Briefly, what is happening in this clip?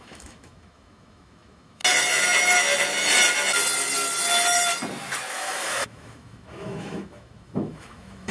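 A power tool runs in two long bursts with short knocks between them.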